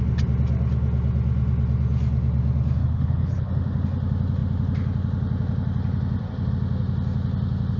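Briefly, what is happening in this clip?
Boom truck's engine running steadily while its boom holds the light pole.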